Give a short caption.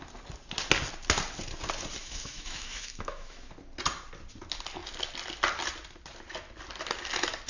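Crinkling and rustling of foil trading-card packs and plastic shrink-wrap being handled, with sharp crackles and tearing as the wrap is pulled at, scattered irregularly throughout.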